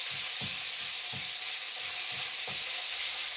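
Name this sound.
frying pan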